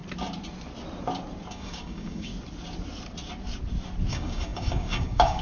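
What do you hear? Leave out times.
Scattered light metallic clinks and knocks of hand work on a truck's wheel hub and caps, over a low steady hum.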